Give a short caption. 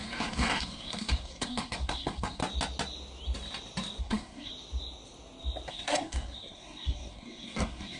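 Light clicks, knocks and rattles from handling a black metal box oven.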